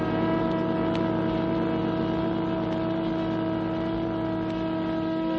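Jazz ensemble holding one long steady note, with a quieter lower note pulsing evenly beneath it.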